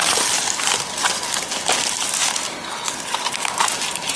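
Dry birch bark and rush stems crinkling and rustling under the hands as a rush cord is wound around a birch-bark parcel, with scattered small crackles and clicks.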